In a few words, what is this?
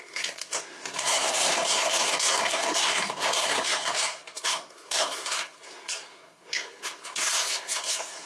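hand saw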